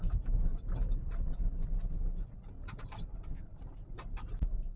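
Road noise inside a car driving over a bumpy gravel road: a dense low rumble with frequent rattles and knocks. The rumble eases about two and a half seconds in.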